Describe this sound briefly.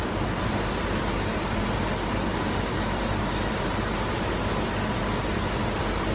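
Crayon rubbing on paper in quick, faint colouring strokes.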